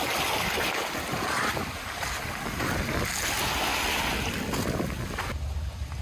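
Small waves washing in slow swells over a pebble and rock shoreline. Near the end the wash fades and wind rumbles on the microphone.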